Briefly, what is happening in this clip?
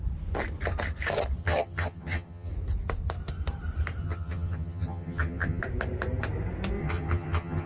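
A knife tapping and scraping the crisp skin of a whole spit-roasted pig, giving runs of sharp crackly clicks that show the skin is crisp.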